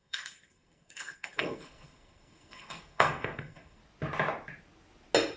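Kitchen utensils knocking and scraping against a plastic mixing bowl: about five short, sharp knocks roughly a second apart, the loudest about three seconds in.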